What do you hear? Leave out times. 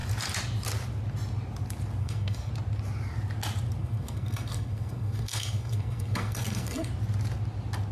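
Irregular plastic clicks and knocks as toner cartridges are handled and seated in the drum unit of a Brother colour laser printer, over a steady low hum.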